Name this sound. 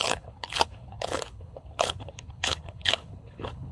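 chewing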